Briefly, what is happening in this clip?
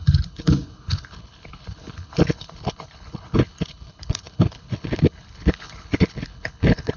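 Plastic novelty earbuds, their thin cords and a rubbery cord-winder case being handled: faint rustling and small clicks of plastic.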